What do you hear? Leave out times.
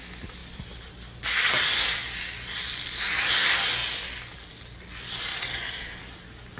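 A chaunce of hot ghee with fried cumin seeds and asafoetida sizzling as it hits boiling mung bean and tomato soup.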